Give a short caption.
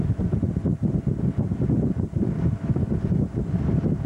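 Wind buffeting the microphone over the steady drone of the tow boat's engine running at towing speed, with the rush of the water and wake.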